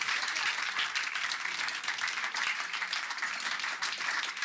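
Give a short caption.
A roomful of diners applauding, many hands clapping at once in a dense, steady patter.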